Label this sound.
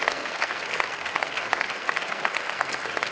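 applause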